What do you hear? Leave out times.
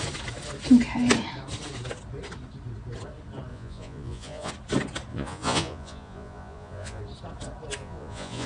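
Paper pages and sticker sheets being handled on a wooden desk: scattered light rustles, taps and clicks.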